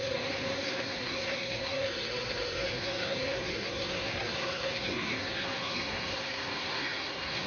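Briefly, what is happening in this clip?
Beriev Be-200 amphibious jet's two turbofan engines running as it taxis: a steady, loud rushing hiss with a whine held through it.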